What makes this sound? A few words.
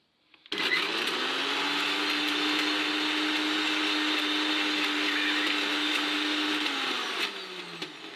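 mixer grinder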